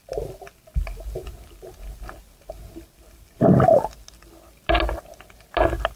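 Muffled knocks and short rushes of water on an underwater camera as the diver moves it. The loudest is a half-second rush about three and a half seconds in, with three shorter ones near the end.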